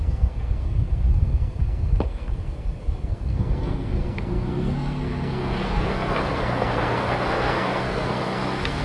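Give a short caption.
A boat slides off its trailer with a rush of water while the pickup truck's engine runs and shifts in pitch as it pulls up the ramp.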